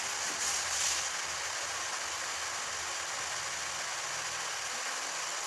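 Steady background noise: an even hiss with a low hum underneath, unchanging throughout.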